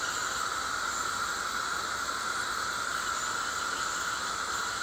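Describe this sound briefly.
Woodpecker ultrasonic scaler working along tartar-covered teeth.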